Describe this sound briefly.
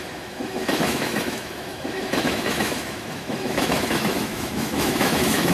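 Railroad tank cars of a freight train rolling past close by, the wheels clacking in a steady rhythm over the rail joints.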